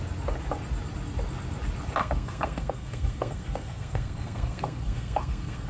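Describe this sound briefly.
Irregular small clicks and taps of plastic wiring connectors and clips being handled and pulled on a motorcycle under its lifted fuel tank, over a low steady hum.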